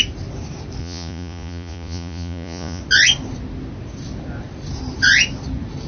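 A bird gives three short rising chirps a few seconds apart over near silence. Between them a pencil writing on notebook paper makes a faint scratch.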